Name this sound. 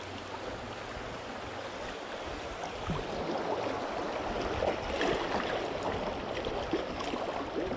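river water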